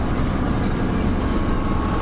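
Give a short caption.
Heard from inside the cab of a Tata 3118 truck on the move: a steady diesel engine drone with road and wind noise.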